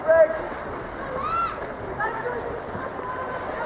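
Spectators' voices calling out during a water polo game, with one high, drawn-out shout about one and a half seconds in, over a steady hiss of splashing water.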